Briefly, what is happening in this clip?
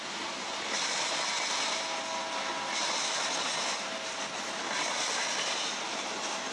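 Freight train's cars rolling past, their steel wheels clattering across the rail diamond in a regular clickety-clack.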